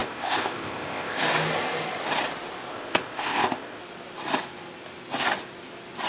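Light metallic scrapes and clicks from hands fitting parts into a Honda Accord automatic-transmission clutch drum during clutch-pack assembly: a series of short scrapes about once a second, with two sharper clicks, one just after the start and one about two and a half seconds in.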